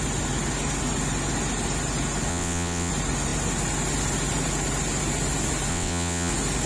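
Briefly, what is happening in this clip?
Heavy diesel engines idling steadily: a constant low drone with no revving or changes in pitch.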